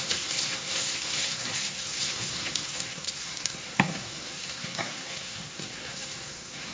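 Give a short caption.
Wheat dosa batter sizzling on a hot dosa pan as it is poured and spread into a thin crisp dosa. The sizzle starts suddenly as the batter hits the pan and slowly fades as it cooks.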